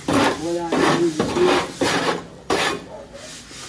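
Wet concrete being scraped out of a wheelbarrow and spread by hand over the slab's rebar: a rasping scrape about twice a second, stopping about three seconds in.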